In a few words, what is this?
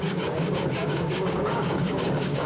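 hand saw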